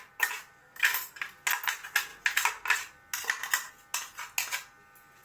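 A metal spoon scraping and knocking inside a blender jar as thick ground green chutney paste is scraped out: a run of short, sharp scrapes and taps, a couple a second, that stop about four and a half seconds in.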